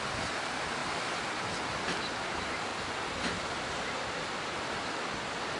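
Yuba River rushing, a steady, even hiss of flowing water with no breaks.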